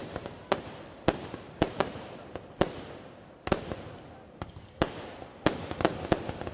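Firecrackers going off in an irregular string of sharp bangs, about two a second, each dying away over a fraction of a second.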